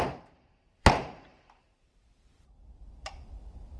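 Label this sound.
submachine gun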